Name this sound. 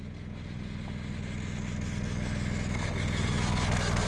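motorcycle engine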